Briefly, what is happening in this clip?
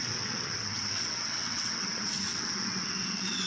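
Steady, high-pitched insect chorus, a continuous trill holding one pitch throughout.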